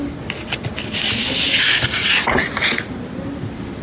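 A paper flashcard being swapped on a wooden table: a few light clicks, then card sliding and rustling against the wood for about two seconds, with one sharp tap about two and a half seconds in as the next card is set down.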